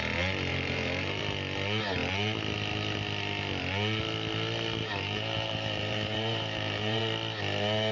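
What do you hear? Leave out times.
Stihl 070 two-stroke chainsaw running at high revs while cutting through a large mahogany trunk.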